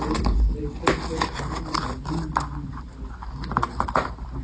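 A small cardboard blind box being handled and picked at to open it: light scrapes and rustles with a few sharp taps and clicks, the loudest just after four seconds in.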